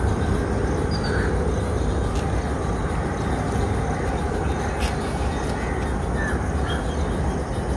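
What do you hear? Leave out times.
Birds calling over and over in short calls, over a steady low background rumble.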